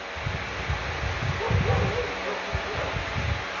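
Pause in speech: low, irregular rumbling on the microphone, with a faint voice briefly about halfway through.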